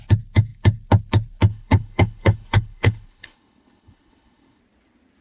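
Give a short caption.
Hammering on log timber.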